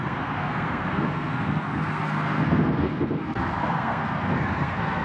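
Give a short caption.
Wind buffeting the microphone over the steady low drone of a distant approaching diesel locomotive.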